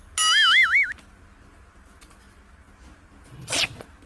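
A warbling, wavering whistle-like tone lasts well under a second, starting about half a second in. Near the end a bullfrog gives a short, harsh squawk with its mouth gaping wide.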